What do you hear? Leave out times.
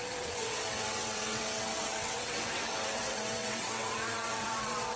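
Upright vacuum cleaner running steadily: a continuous rushing air noise with a constant motor tone, as it is pushed back and forth over the floor.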